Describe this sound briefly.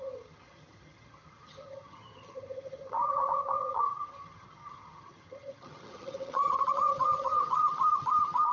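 Zebra dove (perkutut) cooing.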